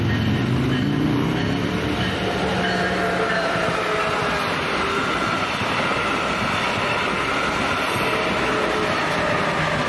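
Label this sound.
train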